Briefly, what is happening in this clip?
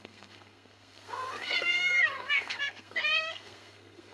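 Domestic cat meowing.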